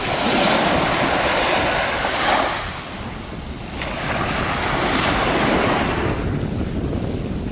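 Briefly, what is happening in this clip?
Small sea waves breaking and washing onto a sandy shore.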